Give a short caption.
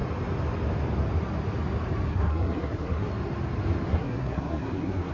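Metro train running with a steady low rumble, its motor whine falling slowly in pitch as it slows into the station.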